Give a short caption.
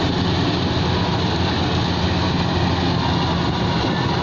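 Engine of a rice combine harvester running steadily at a constant pitch.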